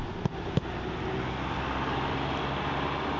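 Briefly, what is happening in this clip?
Footballs being kicked on a grass training pitch.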